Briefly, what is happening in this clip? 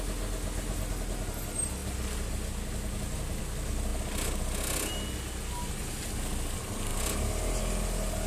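A motor vehicle engine running steadily with a low rumble.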